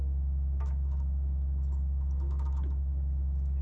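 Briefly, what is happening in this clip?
An engine running steadily at idle, with a few light metallic clinks over it.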